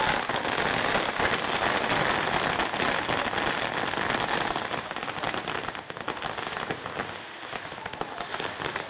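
Castillo fireworks tower burning: a dense, loud crackle and hiss of sparks packed with sharp pops. It eases off over the last few seconds.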